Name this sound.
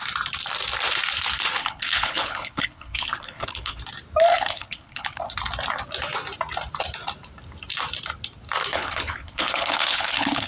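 snack wrapper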